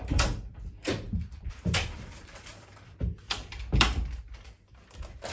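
A wooden interior door being handled and opened, with about half a dozen irregular knocks and thumps around it.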